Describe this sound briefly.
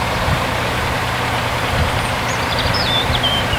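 A steady low hum under constant outdoor background noise.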